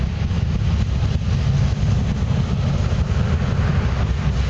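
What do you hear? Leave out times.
Freight train cars rolling past: a steady rumble of steel wheels on the rails, with rattling from the cars.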